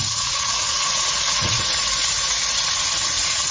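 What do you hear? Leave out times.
Thinly sliced chicken sausages sizzling in hot oil in a nonstick frying pan, a steady hiss, with a few soft knocks as more slices are laid into the pan.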